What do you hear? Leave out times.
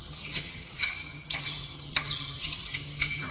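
Light clicks and taps of a hand tool working on a water pipe fitting set in a tiled wall, a dozen or so scattered irregularly, over a faint steady low hum.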